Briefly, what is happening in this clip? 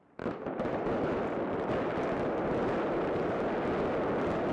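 Fireworks display.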